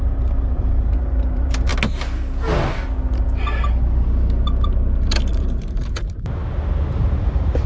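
Volvo VNL semi truck's diesel engine idling steadily, with clicks, knocks and jingling from the cab as the driver moves about and climbs out.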